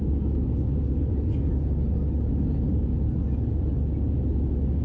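Steady low rumble of an Airbus A320-214 in its takeoff climb, heard inside the cabin: the CFM56 jet engines at climb thrust and the rush of air past the fuselage.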